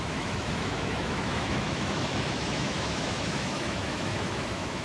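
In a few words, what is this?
ocean waves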